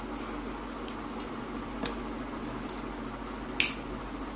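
Eating rice and mutton curry by hand: wet squishing of fingers working the food and chewing, with a few faint clicks and one sharp click about three and a half seconds in, over a faint steady hum.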